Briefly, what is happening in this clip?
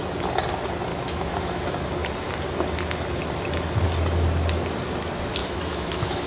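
Shrimp and fish balls deep frying in a small pot of hot oil: the oil bubbles steadily, with scattered sharp pops.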